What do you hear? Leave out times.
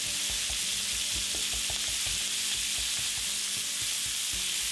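Diced onions frying in hot schnitzel oil in a skillet: a steady sizzle, with a few short clicks as they are stirred with tongs.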